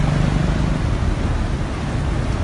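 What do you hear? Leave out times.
Floodwater of a swollen river rushing past the bank: a loud, steady roar of moving water.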